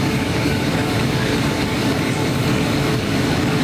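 Steady cabin noise inside a Boeing 757-200 in flight on descent: the low rumble of airflow and its Rolls-Royce RB211 engines, with a faint steady hum on top.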